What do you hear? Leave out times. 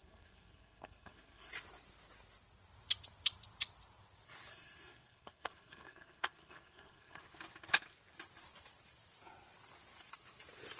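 Steady high-pitched insect chirring throughout, with scattered clicks and clinks as an aluminum coffee percolator and its parts are handled.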